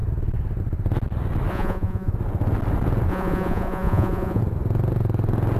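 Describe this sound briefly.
Small single-cylinder motorcycle running at speed, its engine and the wind rush over the camera's microphone loud and steady.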